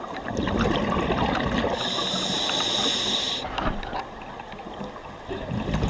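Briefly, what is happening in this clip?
Scuba diver breathing through a regulator underwater: a hiss on each inhalation.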